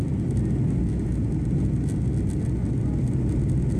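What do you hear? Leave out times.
Steady cabin roar of a Boeing 737-900 on approach with its flaps extended: engine and airflow noise heard inside the cabin, mostly a low, even rumble.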